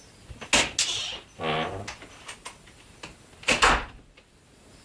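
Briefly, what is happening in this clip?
A rapid clatter of clicks.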